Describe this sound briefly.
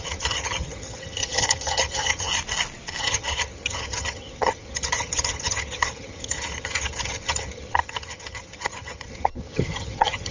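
Wooden pestle crushing and grinding fresh chillies, shallots, garlic and tomato in a wooden mortar (Indonesian ulekan and cobek), giving irregular knocks and scrapes as the ingredients are mashed into a wet spice paste.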